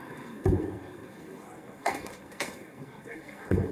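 Four short, sharp knocks at uneven intervals over faint hall noise, the first and last the loudest.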